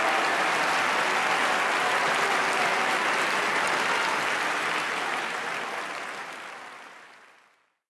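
Opera audience applauding steadily during the curtain call. The applause fades out from about five seconds in and is gone by about eight seconds.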